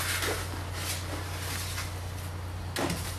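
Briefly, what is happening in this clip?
Drone packaging being handled: faint rustling and light taps.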